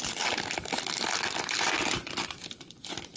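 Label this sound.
card pack wrapper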